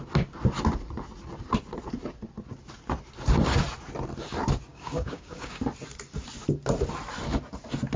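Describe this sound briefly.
Cardboard boxes being handled: a shoebox being worked out of a cardboard shipping carton, with irregular scrapes, rustles and knocks of cardboard on cardboard.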